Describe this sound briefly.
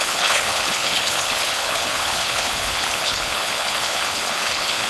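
Cashew worms frying in hot oil in a pan: a steady sizzle with scattered small pops and crackles.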